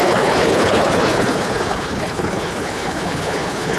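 Sea waves washing against a jetty, a steady rush that swells at the start and eases off over the next couple of seconds.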